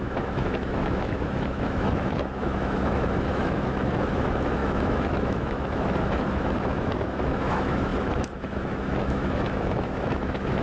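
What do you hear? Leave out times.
Sports car cruising along a country road: a steady engine drone under heavy wind buffeting on the microphone and road noise.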